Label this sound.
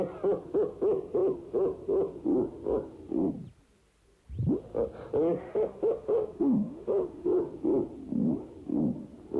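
experimental music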